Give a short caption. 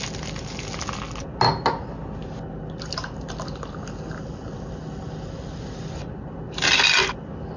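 Kitchen handling sounds.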